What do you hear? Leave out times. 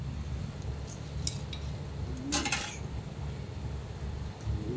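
Ramen kitchen at work.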